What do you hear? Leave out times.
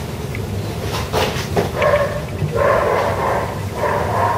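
A dog barking several times in short bursts.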